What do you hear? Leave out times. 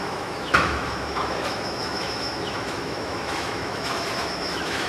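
Steady high-pitched insect drone, with a few sharp slaps of bare feet landing on a foam floor mat.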